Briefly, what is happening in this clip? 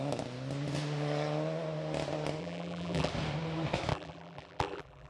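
Rally cars driven hard on a gravel stage: engines revving high, the pitch climbing and dropping in steps with the gear changes, over a hiss of gravel and tyre noise.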